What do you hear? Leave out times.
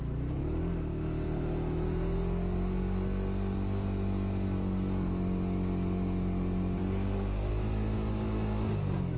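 Suzuki GSX-R125's single-cylinder engine running under way.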